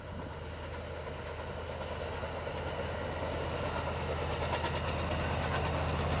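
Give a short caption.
Amtrak Pacific Surfliner passenger train passing, its F59PHI diesel locomotive running with a steady low drone under the rolling of the bilevel cars.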